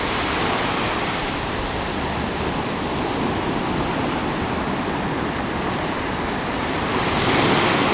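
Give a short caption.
Small Atlantic surf waves washing up a sandy beach and drawing back, a steady wash of water.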